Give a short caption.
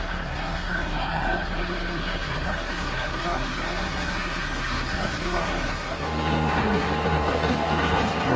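A farm vehicle's engine running steadily as it drives along with a spin spreader.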